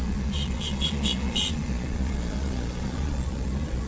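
Road traffic in a slow-moving jam: a steady, loud low rumble of vehicle engines close by, with a quick run of five short high-pitched sounds about half a second in.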